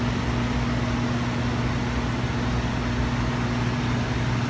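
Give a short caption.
Steady electrical machine hum with fan-like hiss: a low tone and its octave held evenly, with no change in level.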